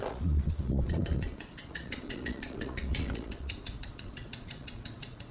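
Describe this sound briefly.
Wooden chopsticks beating egg in a bowl, clicking against its sides in a quick, light, steady run of taps.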